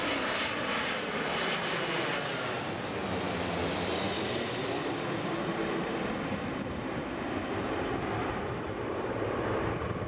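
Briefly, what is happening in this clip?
Airbus A330-300 airliner on final approach, jet engines running with a high whine over a steady roar. The whine rises slowly in pitch as the plane nears.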